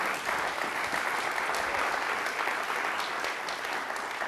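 Audience applauding, many hands clapping together in a dense, steady patter.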